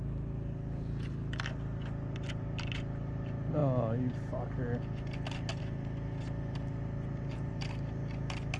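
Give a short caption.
Steady machine hum of several held tones.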